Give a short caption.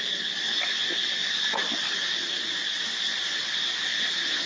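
Steady, high-pitched chorus of insects droning without a break.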